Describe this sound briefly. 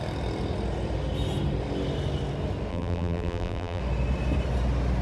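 Steady low rumble of a motor vehicle engine running, with no distinct clinks from the parts being handled.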